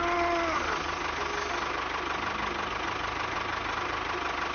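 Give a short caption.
Tractor engine chugging steadily at a low, even pace.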